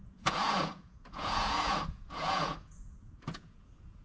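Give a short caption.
Saturn's starter motor whining in short bursts.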